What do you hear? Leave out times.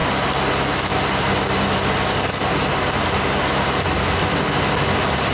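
Stick welding arc from a 7018 electrode crackling and frying steadily, with scattered sharp pops, as a vertical-up bead is run on steel.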